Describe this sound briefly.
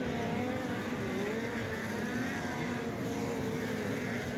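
Several race car engines running together on a dirt speedway oval, their pitches wavering up and down as the cars lap. The sound is loud and continuous.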